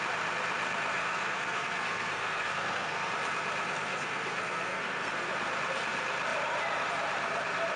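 Bus engine idling steadily, with voices in the background.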